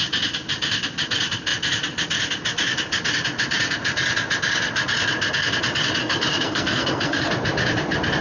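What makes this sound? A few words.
miniature train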